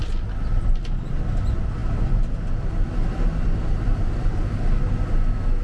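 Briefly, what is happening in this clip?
Freightliner cab-over semi truck's diesel engine running steadily as it drives, heard from inside the cab, with a faint steady whine above the low rumble.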